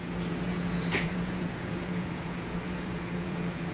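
A steady low hum, with a faint click about a second in.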